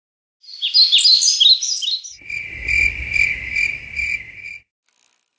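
Night-time cricket chirping: first a cluster of high, quick chirps, then a steady high trill pulsing about twice a second for a couple of seconds, over a low rumble, cutting off suddenly.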